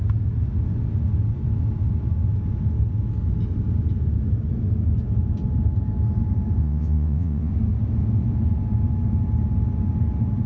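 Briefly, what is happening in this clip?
Steady engine and airflow noise inside a Boeing 787-9 airliner's cabin during descent.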